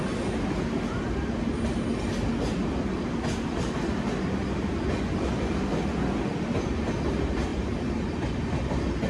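Passenger train running through a tunnel: a loud, steady rumble of wheels on rail, closed in by the tunnel walls, with scattered clicks from the wheels.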